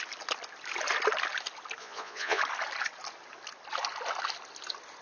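Shallow river water splashing and trickling against stones close by, in several short swells. The first splash comes as a small fish is let go from the hands into the water.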